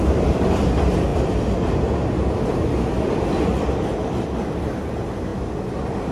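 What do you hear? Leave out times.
New York City subway train rumbling through the station, with a couple of sharp wheel clacks over the rail joints.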